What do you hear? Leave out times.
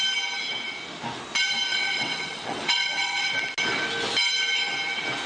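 Baldwin 2-8-0 steam locomotive moving slowly past.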